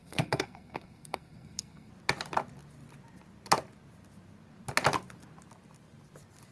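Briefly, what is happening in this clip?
Hollow plastic surprise eggs clattering and knocking as they are dropped one after another into a cardboard box, in four or five short bursts of clicks.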